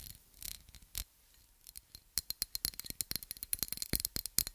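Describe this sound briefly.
Fingernails tapping and scratching on a gold perfume bottle held close to the microphone.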